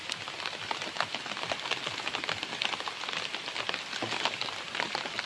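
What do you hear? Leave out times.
Rain falling on leaves and ground: a steady, dense crackle of many small drop ticks.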